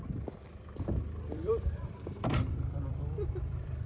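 A van's engine running steadily at idle, with a few knocks and one loud clunk about halfway through as people climb into the vehicle.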